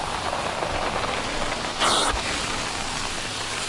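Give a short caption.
Carpet extraction wand working a carpet: a steady rush of suction and water spray as the wand is drawn across the pile.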